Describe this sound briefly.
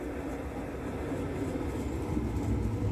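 Tyne and Wear Metro train pulling into the platform. The steady rumble of the cars on the rails grows gradually louder as the train draws alongside.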